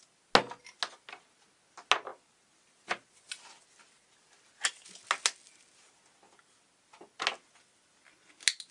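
Small bottles, jars and lids being handled, opened and set down on a table: about eight separate sharp clicks and knocks with quiet gaps between them.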